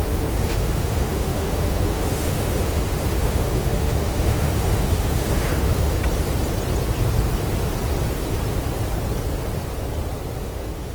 龍磐公園, 恆春鎮 Pingtung County - In the bush
Birds sound, traffic sound, In the bush
Zoom H2n MS+XY
23 April 2018, 07:53